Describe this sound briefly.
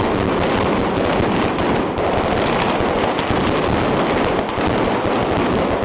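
Fireworks going off in a dense, continuous barrage of bangs and crackling, loud throughout, with a few brief lulls.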